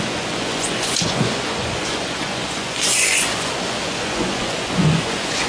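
Handling sounds of a shark being skinned on a plastic cutting board: a few short rasping scrapes, the loudest about two and a half seconds in, and soft thumps, over a steady hiss.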